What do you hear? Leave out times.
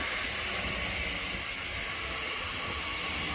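Passenger train running through a station: a steady rumble of wheels on rails with a thin high squeal over it, slowly growing quieter.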